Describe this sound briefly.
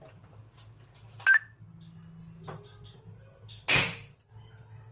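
Pneumatic brad nailer firing into pine frame pieces: about five sharp shots spread out.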